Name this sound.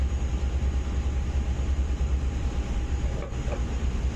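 ship machinery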